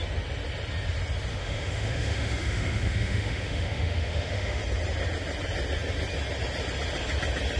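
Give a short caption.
Freight train cars rolling past, a steady low rumble.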